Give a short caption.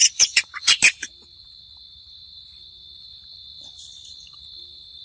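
Steady high-pitched insect chorus.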